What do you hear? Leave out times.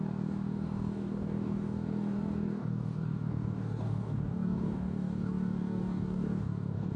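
Small engine of a motorized BMX bike running steadily under way.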